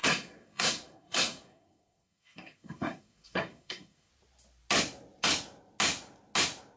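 Hammer blows on a wood block, driving a steel axe head down onto a tight-fitting new wooden handle. Three sharp blows come about half a second apart, then a few lighter taps, then five more sharp blows at the same steady pace near the end.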